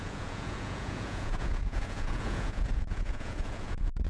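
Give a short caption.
Heavy diesel machinery working a sugar beet pile: Volvo L180H wheel loaders and tipping trucks running.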